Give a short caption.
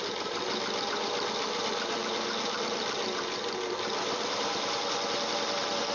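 Singer 221 Featherweight sewing machine running steadily as it stitches a seam, with a fast, even ticking from the needle mechanism.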